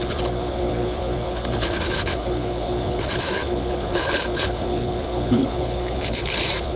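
Baldor bench grinder running at speed with a steady motor hum, as the small teeth of a steel screwdriver bit are pressed lightly against the stone wheel in about six short grinding bursts.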